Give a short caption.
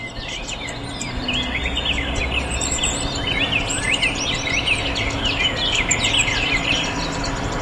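A chorus of many birds chirping and calling over one another, a dense run of short high chirps and trills.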